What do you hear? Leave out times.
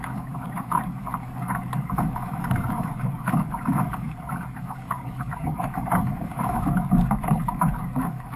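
Water splashing and gurgling along an outrigger canoe's hull and outrigger float, with repeated splashes of paddle strokes.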